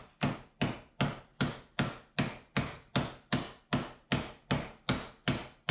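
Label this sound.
hammer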